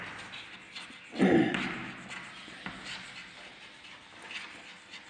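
Chalk scratching and tapping on a blackboard as words are written by hand, with one short vocal sound from a man about one and a half seconds in.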